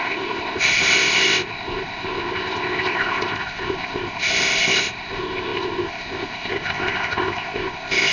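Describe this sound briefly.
Scuba diver breathing through a regulator underwater.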